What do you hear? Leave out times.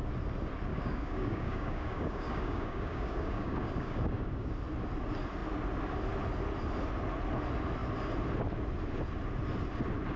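Steady wind buffeting on a bike-mounted camera's microphone while riding a mountain bike at speed on a paved road, with tyre and road noise underneath. There is no clear single event, just a continuous low rumble.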